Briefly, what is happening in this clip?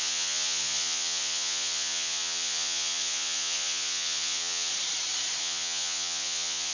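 Horizontal band sawmill running, its blade cutting through a log with a steady high hiss over a low motor hum.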